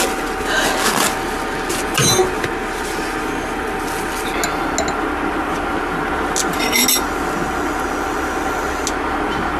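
Kitchen utensils knocking and clinking against dishes during food preparation. There are a handful of sharp knocks, the loudest about two seconds in and a quick pair about six and a half seconds in, over a steady background hum.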